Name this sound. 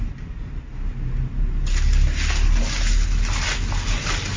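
plastic bag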